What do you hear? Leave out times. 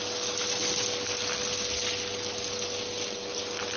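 Vacuum cleaner running with a steady motor whine while small hard debris such as beads and sequins clatters up the nozzle in scattered clicks.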